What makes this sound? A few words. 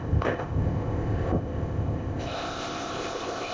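faucet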